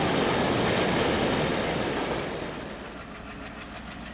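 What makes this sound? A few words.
freight train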